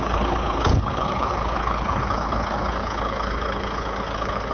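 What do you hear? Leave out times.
DAF XF106's PACCAR MX-13 510 hp straight-six diesel idling steadily.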